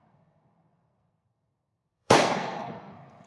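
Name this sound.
revolver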